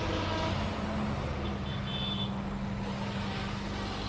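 Road traffic going by on a highway: a vehicle horn ends under a second in, then a steady engine hum and tyre noise from passing cars and motorbikes.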